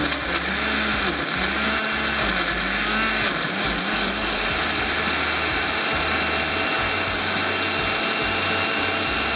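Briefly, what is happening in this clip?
Electric blender running at full speed, puréeing boiled tomatoes.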